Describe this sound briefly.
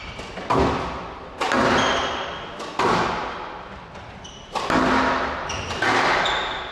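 Squash rally.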